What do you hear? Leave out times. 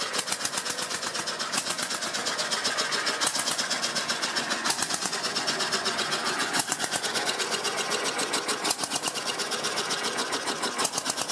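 Blackstone two-stroke stationary compressor engine running steadily, with a fast, even beat of firing strokes and mechanical clatter.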